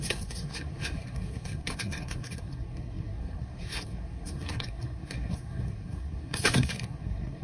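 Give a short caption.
Thin 26-gauge weaving wire being pulled through and wrapped by hand around a bundle of base wires: faint, scattered scratches and ticks of wire rubbing on wire.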